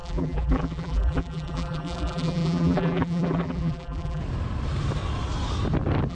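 Sur-Ron electric dirt bike riding off-road, heard mostly as heavy wind buffeting on the action camera's microphone, with repeated knocks and clatter from the bike over rough ground.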